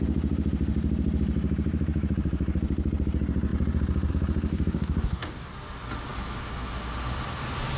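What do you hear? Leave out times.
KTM RC 390's single-cylinder engine through an Akrapovic exhaust, running hard under throttle at a fairly steady pitch.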